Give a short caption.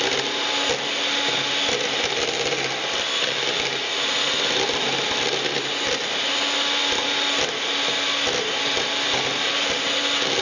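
1980s Gorenje MGA M202 electric hand mixer running steadily at one speed, its twin beaters whipping cream in a plastic bowl. A constant motor whine with rapid irregular ticking throughout.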